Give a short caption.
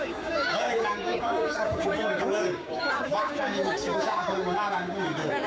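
Only speech: a man giving a speech in Bodo into a podium microphone, talking without a break.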